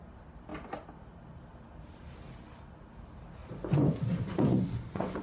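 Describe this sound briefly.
A few dull knocks and rubbing handling noises.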